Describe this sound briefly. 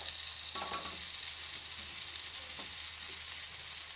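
Onion-tomato masala sizzling in oil in a frying pan, with scattered soft knocks as boiled jackfruit seeds and potato pieces go into the pan.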